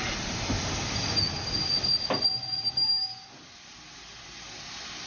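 Steam train coming to a stop: a high, steady brake squeal sets in about a second in, a single clank comes just before the end of the squeal, and the rumble of the running train cuts off about halfway through. A quieter steam hiss follows and slowly grows louder.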